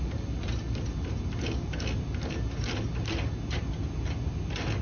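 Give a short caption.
Light metal clicks and clinks from a dent-pulling bridge as the tension on its pull rod is released and its hooks loosen on the welded keys, over a steady low rumble.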